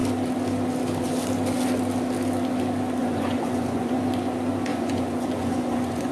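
Dried-fish fried rice frying in the pan, faint scattered crackles and sizzle, over a steady low hum.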